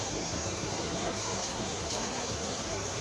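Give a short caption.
Sea surf: rough waves breaking and washing in over the shallows, a steady rushing.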